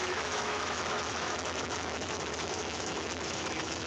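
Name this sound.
race car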